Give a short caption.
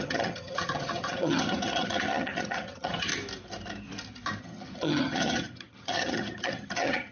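Metal hand tool clinking and scraping on a bathroom faucet's mounting nut and fittings under the sink basin: irregular knocks and clicks as the new faucet is tightened down.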